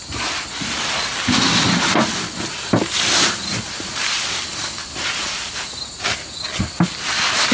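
Threshed rice grain rustling as it is gathered and scooped by hand. A few sharp knocks come through: the loudest about two seconds in, a smaller one about a second later, and another near the end.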